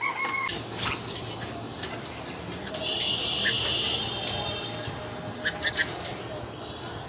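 A small flock of red-vented bulbuls feeding on rice: short chirps, wing flutters and sharp taps, with a harsher call of about a second near the middle.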